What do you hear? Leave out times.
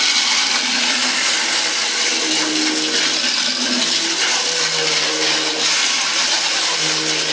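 Dirt Devil upright vacuum cleaner running on carpet, a steady motor hum under a rush of air, with the hum wavering as it is pushed back and forth.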